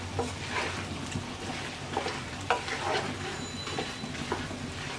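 Wooden spatula stirring and scraping chunks of beef frying in oil and spices in a nonstick pan: steady sizzling under irregular scraping strokes, one louder stroke a little past halfway.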